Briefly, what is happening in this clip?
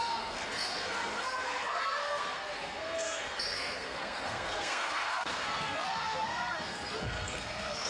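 Live sound of a basketball game in a crowded gym, echoing: crowd voices and shouts, with a ball bouncing on the court and sneakers squeaking, broken by a few abrupt edits between clips.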